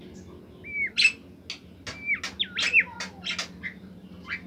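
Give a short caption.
Caged bimoli songbird singing.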